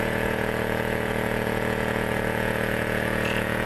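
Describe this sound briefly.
EPAuto 12 V portable air compressor running steadily with a fast, even pulsing hum as it pumps up a car tire, from 32 toward 33 PSI.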